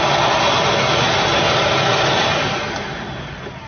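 Small wet/dry shop vacuum running with a loud rushing of air, then switched off about two and a half seconds in, its motor winding down with a faint falling whine.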